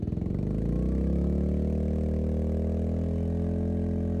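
Ryobi RYI2322E inverter generator engine speeding up as an 1800-watt load comes on. It rises in pitch and loudness over the first second or so, then holds a steady, higher note under full load.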